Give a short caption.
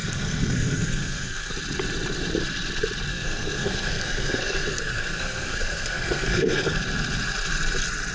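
Muffled underwater sound picked up by a camera in its waterproof housing: a low, surging water rumble with gurgling, under a faint steady hum.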